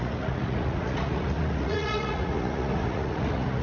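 Steady city street traffic noise, with a vehicle horn tooting briefly about two seconds in.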